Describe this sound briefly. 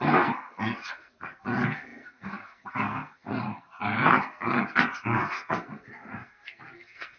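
Two small dogs, a dachshund and a Cairn terrier, growling in rough play-wrestling.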